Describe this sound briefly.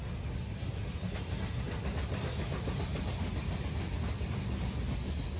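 Freight train of boxcars rolling past at speed: a loud, steady rumble of steel wheels on the rails, with scattered clicks as wheels cross rail joints.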